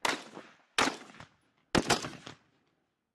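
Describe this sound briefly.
Rifle shots from AR-pattern carbines in close-range shooting drills.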